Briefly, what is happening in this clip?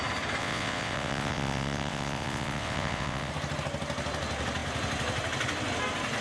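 Street traffic at a busy junction: the engines of auto-rickshaws, motorcycles and cars running and passing close by.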